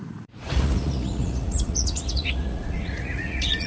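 Birds chirping and calling over a steady low rumble of outdoor ambience, which starts abruptly about half a second in.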